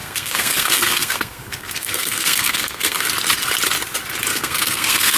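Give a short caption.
Aluminium foil crinkling and rustling as it is folded back around food, in irregular spells with short pauses.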